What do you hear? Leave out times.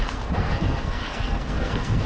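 Mountain bike riding down a dirt singletrack strewn with leaves: wind buffeting the action camera's microphone and the tyres rolling over dirt.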